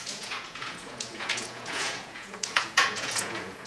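Irregular sharp clicks of hard carrom pieces, striker and coins, tapping and knocking, about a dozen, the loudest cluster about three seconds in.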